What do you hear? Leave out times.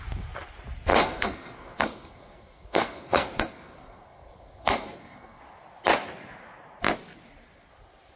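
Great Grizzly "Hammered" 200-gram, 21-shot consumer fireworks cake firing: a string of sharp bangs at uneven intervals, some in quick pairs and clusters, each dying away in a short echo.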